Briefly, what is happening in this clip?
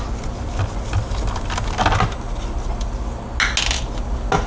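Irregular small clicks and short rattles of a screwdriver turning small screws out of a laptop's plastic bottom case, with the case and screws being handled, over a steady low hum.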